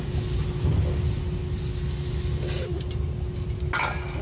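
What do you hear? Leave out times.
Brake cleaner hissing out of a pressurized can's nozzle in a few long bursts, flushing leftover oil off the diesel's oil filter and pan after the filter change, over a steady low hum.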